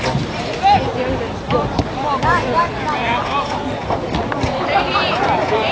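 Voices calling and shouting across a soccer field during play, several at once with none clearly worded, and two sharp knocks about a half and one and a half seconds in.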